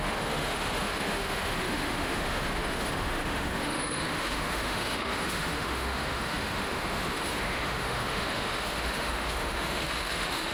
cologne, chlodwigplatz, grossbaustelle
soundmap cologne/ nrw
chlodwigplatz mittags, grossbaustelle der KVB U- Bahn tunnel
project: social ambiences/ listen to the people - in & outdoor nearfield recordings
26 May 2008, 18:57